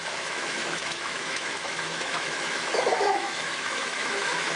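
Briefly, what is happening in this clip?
Bathtub spout running full into a filling bubble bath, a steady rush of water.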